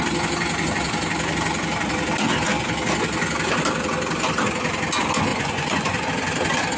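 Mahindra tractor's diesel engine running steadily, with sharp knocks now and then, the loudest about two seconds in and a pair around five seconds in.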